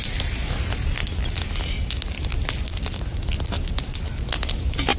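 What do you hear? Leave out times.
Wood fire crackling: irregular sharp snaps and pops over a steady low rumble.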